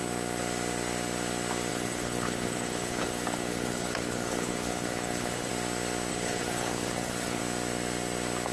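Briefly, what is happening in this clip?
A steady droning hum made up of several held tones that do not change, with a few faint clicks scattered through it.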